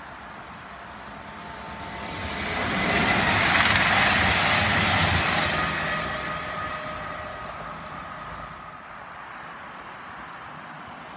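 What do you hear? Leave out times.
East Midlands Railway Class 222 Meridian diesel multiple unit running through the station at speed.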